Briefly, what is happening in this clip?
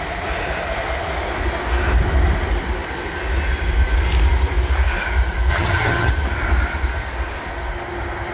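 Canadian National SD70M-2 8932, with a C44-9W trailing, passing close by with its diesel engines running with a low rumble.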